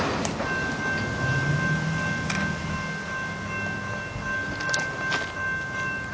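Train approaching, its horn sounding one long steady chord from about half a second in, with the low rumble of the train underneath.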